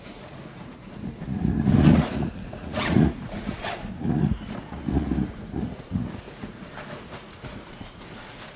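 Fabric rustling and handling noises with a zipper being opened, as a package is dug out of a jacket or bag; a run of irregular scuffs and rubs in the middle of the stretch, the loudest about one and a half to three and a half seconds in.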